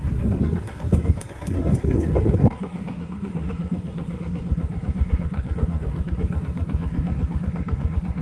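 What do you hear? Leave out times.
An engine running steadily with a rapid, even pulse.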